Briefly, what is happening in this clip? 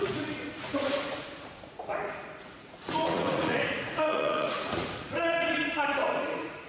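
Strikes landing on pads with repeated thuds in a large, echoing gym hall, mixed with men's voices.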